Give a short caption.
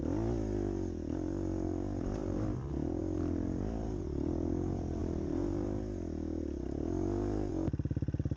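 Dirt bike engine ridden off-road, revving up and down as the throttle opens and closes.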